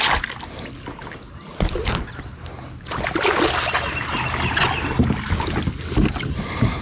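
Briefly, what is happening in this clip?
Water splashing and irregular knocks and scrapes on a plastic fishing kayak as a hooked fish is brought alongside and landed with a net.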